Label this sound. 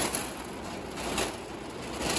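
fence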